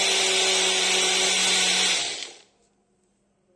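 Small countertop blender running at full speed, grinding spinach, garlic and green chillies into a smooth paste: a loud steady whir with a motor hum, which stops a little over two seconds in and winds down quickly.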